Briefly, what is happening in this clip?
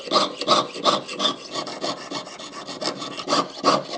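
Jeweller's saw cutting sterling silver sheet on a wooden bench pin.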